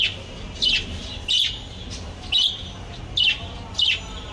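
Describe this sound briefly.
Pet budgerigars chirping in their cage.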